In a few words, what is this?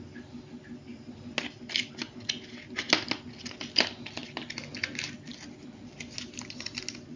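plastic bag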